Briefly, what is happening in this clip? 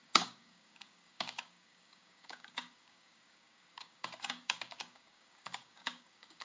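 Computer keyboard typing: keystrokes in short, irregular bursts with pauses between them.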